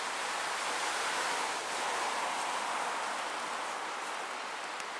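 Steady outdoor rushing noise, swelling a little and then easing off, with no footstep rhythm or clear single event.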